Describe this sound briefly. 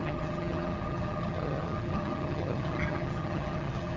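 Aircraft towing tractor's engine running steadily while it tows a Boeing 787-8, heard from the tractor's driving position, with a steady droning hum over a low rumble.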